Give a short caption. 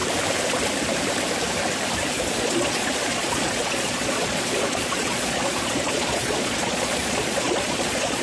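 Mountain valley stream flowing over rocks: a steady, even rush of running water.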